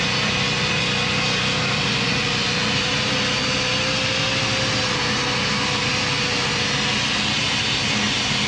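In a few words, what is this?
angle grinder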